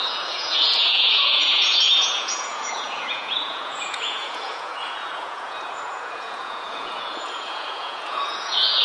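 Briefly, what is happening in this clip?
Small birds chirping.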